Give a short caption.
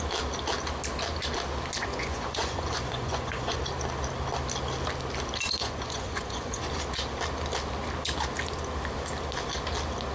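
Chewing and mouth sounds of someone eating stir-fried tteokbokki rice cakes with seafood, with scattered sharp clicks of wooden cutlery against a ceramic bowl.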